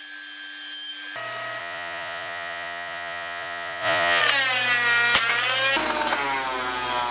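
WEN benchtop thickness planer running with a steady motor whine. About halfway through it gets louder as the board starts through the cutterhead, and the whine dips and recovers in pitch under the load of the cut, with one sharp click.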